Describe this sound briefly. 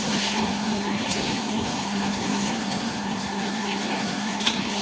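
Water running from a garden hose and splashing onto a motorcycle and the wet paving, over a steady electric water-pump hum.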